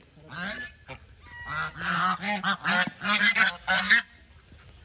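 A flock of domestic geese honking: a rapid run of loud, overlapping calls that stops about a second before the end.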